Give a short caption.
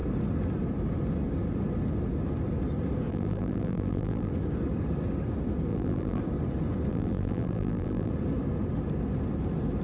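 Cabin noise inside an Airbus A320-216 taxiing: a steady, loud low rumble from its CFM56-5B engines at taxi power and the landing gear rolling over the taxiway, with no spool-up.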